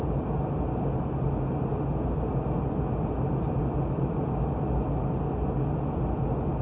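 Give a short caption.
Steady cabin noise of a Boeing 717 airliner in flight, heard from inside the cabin: an even engine hum and airflow noise, strongest in the low range. The sound comes from its two rear-mounted Rolls-Royce BR715 turbofans.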